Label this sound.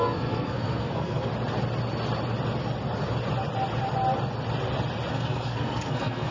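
freight train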